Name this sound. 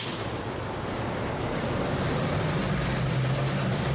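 diesel locomotive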